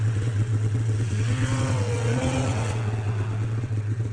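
Snowmobile engine running loud and steady under throttle while it is ridden across snow. A person's shout rises and falls about halfway through.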